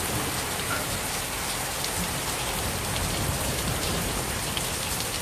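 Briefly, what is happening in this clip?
Heavy rain falling steadily.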